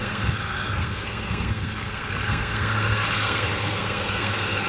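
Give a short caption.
Twin turboprop engines (Garrett TPE331) of a Fairchild Metro airliner running as it rolls along the runway.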